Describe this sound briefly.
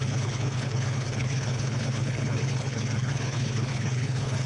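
Yuneec Typhoon Q500 quadcopter's motors and propellers humming steadily in hover and slow flight, a loud, unchanging low drone picked up by the drone's own camera.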